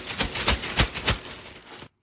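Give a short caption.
Plastic courier mailer bag crinkling and tearing as it is ripped open by hand.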